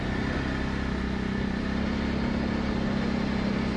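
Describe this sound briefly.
ATV engine running at a steady pitch during a trail ride, with the rush of noise from the ride around it.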